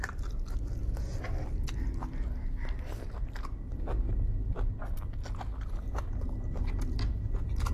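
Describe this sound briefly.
Close-miked eating by hand: wet chewing, biting and small mouth clicks as boiled pork hock, kangkong (water spinach) and rice are eaten.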